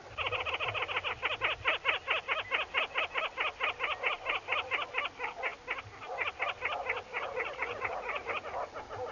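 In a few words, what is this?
animal calls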